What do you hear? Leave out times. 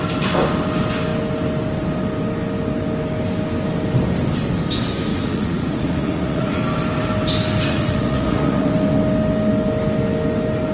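Timber conveyor line running.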